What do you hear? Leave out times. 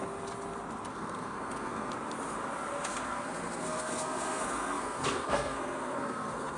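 Mazda RX-8's twin-rotor Wankel engine pulling the car along with steady road and tyre noise.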